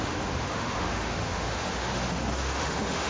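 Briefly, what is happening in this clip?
City street traffic.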